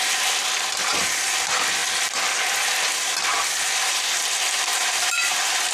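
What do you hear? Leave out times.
Sauce-glazed fried chicken pieces sizzling in a hot wok as they are stirred, a steady hiss broken by occasional scrapes and knocks of the utensil against the pan.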